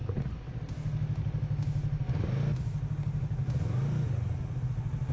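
Motorcycle engine running at low, fairly steady revs while riding, with a couple of slight rises in pitch from small throttle openings, about two and a half seconds in and again about four seconds in.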